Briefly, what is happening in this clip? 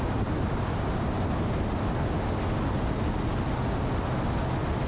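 Motorcycle engine running at a steady cruise, its low note holding even under heavy wind rush buffeting the action camera's microphone.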